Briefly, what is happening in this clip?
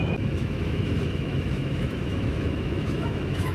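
British Rail Class 20 diesel locomotive running as it passes close along the platform.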